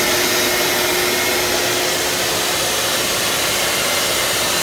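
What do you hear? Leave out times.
Shop vac running steadily, its hose nozzle drawn along the clogged fins of an air-conditioner condenser coil, sucking off caked grass clippings and debris. An even rush of air over a constant motor hum.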